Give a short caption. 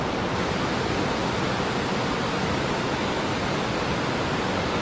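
Steady rushing of water spilling over a small river dam, unchanging throughout, with a few faint clicks.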